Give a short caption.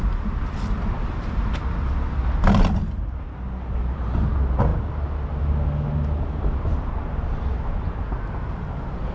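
Steady low rumble of wind and riding noise from a moving bicycle, with scattered clicks and knocks throughout.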